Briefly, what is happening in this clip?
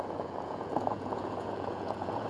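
Pickup truck towing a loaded flatbed trailer slowly up a gravel driveway: tyres crunching and crackling on gravel over a steady low engine hum, slowly growing louder as it comes closer.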